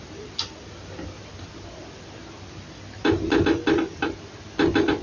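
A kitchen knife clicking and knocking against a granite countertop while raw chicken breast is sliced into thin cutlets. There is a single click about half a second in, then two quick runs of sharp clicks in the second half.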